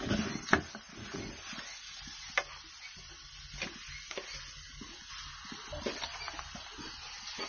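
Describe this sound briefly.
Raw kadaknath (black chicken) pieces sizzling in hot oil among fried onions and masala, with a metal spoon stirring and clinking against the pan.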